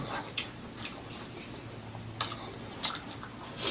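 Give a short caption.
Close-miked chewing of sauce-coated lobster meat, with many short wet smacks and mouth clicks.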